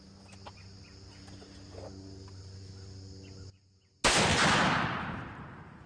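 A single muzzleloader rifle shot, sudden and very loud, about four seconds in, dying away over about a second and a half.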